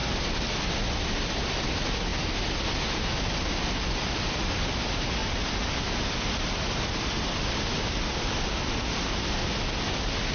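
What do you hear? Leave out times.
Steady rush of turbulent, foaming water churning through a spillway.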